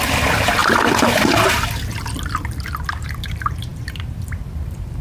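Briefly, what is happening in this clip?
A 2002 Ferguson toilet flushing.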